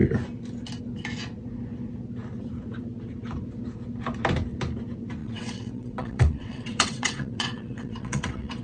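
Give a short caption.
Irregular light clicks, taps and a few knocks and short scrapes of parts being handled and unclipped inside an open Dell PowerEdge R610 server chassis.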